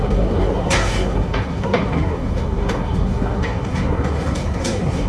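Scattered plastic clicks and rustles from cable ties being pulled tight around wiring and a plastic drag chain, with the sharpest snaps about half a second in and again near the end.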